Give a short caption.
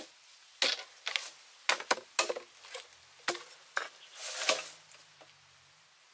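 A knife chopping into green bamboo.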